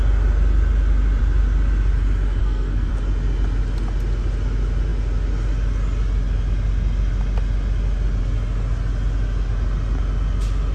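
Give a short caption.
BMW M5 Competition's 4.4-litre twin-turbo V8 running steadily with a low, even rumble and no revving.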